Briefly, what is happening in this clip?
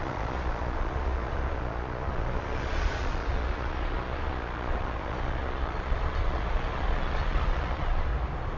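Steady road and traffic noise of a car driving through city streets: low tyre and engine rumble with a hiss of traffic that swells now and then.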